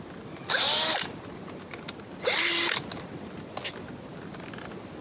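Power drill running in two short bursts about a second and a half apart, each about half a second long, the motor spinning up and winding down.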